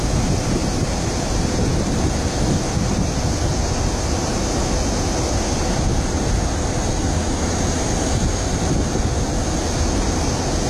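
Water pouring over a dam's concrete spillway, a steady rushing noise, mixed with wind buffeting the microphone.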